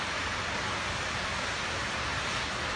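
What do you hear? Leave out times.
Gas blowout burning at a land drilling rig: a steady, loud rush of gas jetting out and burning at the wellhead.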